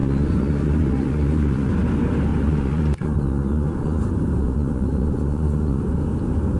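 Steady low engine rumble of a river passenger launch underway. It breaks off for an instant about three seconds in, then goes on.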